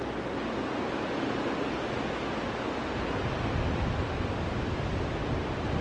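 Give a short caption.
Steady rushing of a glacier-fed mountain torrent, the young Rhone tumbling over rocks.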